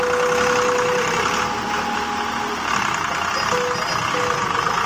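Swaraj 735 FE tractor's three-cylinder diesel engine running as the tractor drives past, on a test run after a new clutch plate has been fitted.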